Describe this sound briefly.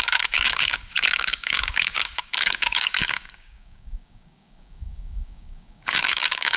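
Deer rattling call worked hard in long runs of rapid clacking and grinding, broken by a few short pauses, imitating two bucks fighting to draw in a buck.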